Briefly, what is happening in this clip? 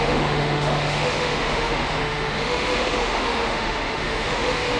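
Dragon boat paddle ergometer's air-resistance flywheel spinning under continuous paddle strokes: a steady whir with a low hum.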